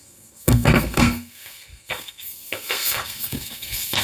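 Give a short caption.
A handheld phone is dropped.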